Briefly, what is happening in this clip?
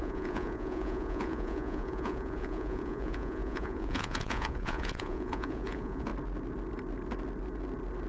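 Steady wind and road rumble picked up by a camera on a moving bicycle.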